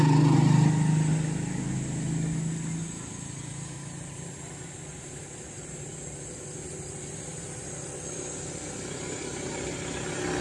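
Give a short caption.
A motor vehicle passes.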